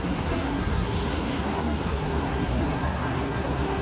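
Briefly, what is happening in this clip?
Steady road traffic noise: a continuous low rumble of passing vehicles.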